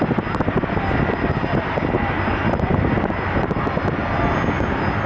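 Jet engines of a Boeing 757-200 on landing approach: a rough, rumbling engine noise with irregular crackle that gets suddenly louder at the start as the airliner nears.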